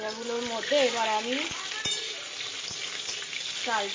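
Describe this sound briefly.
Pumpkin and potato chunks sizzling in hot oil in a steel wok, with a steady hiss, while a metal spatula stirs them and clicks and scrapes against the pan a few times.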